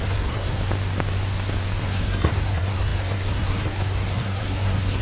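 Steady hiss and low hum of an old optical film soundtrack in a pause between narration, with a few faint crackles.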